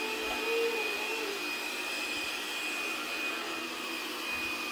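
Lubluelu robot vacuum cleaner running across a hard wooden floor: a steady whirring hum with a constant high-pitched whine.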